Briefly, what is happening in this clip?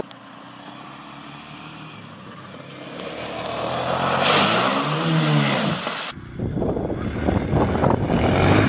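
Off-road vehicle engines revving hard while driving through sand and water, heard in three separate clips.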